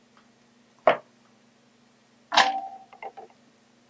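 A bare circuit board and soldering tools handled on a wooden table: two sharp knocks about a second apart, the second followed by a brief ring, then a few small clicks as the board is picked up and held for soldering.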